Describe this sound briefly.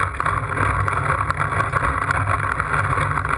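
Rumbling, rustling handling noise on a GoPro action camera as the player moves through the woods.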